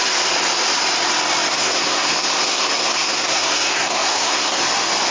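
Twin-turboprop floatplane's engines and propellers running at steady high power, heard from inside the cockpit as a constant loud noise with a faint high turbine whine.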